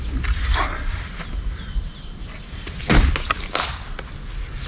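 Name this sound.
knock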